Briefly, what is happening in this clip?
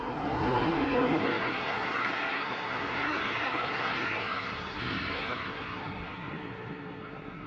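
Locomotive-hauled InterCity train with MÁV-Start coaches passing through a station without stopping.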